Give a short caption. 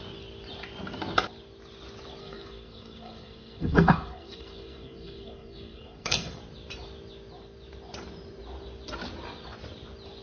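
Gloved hands fitting 20-ampere plug-in circuit breakers and their wires into a breaker panel: scattered sharp clicks and knocks at irregular intervals.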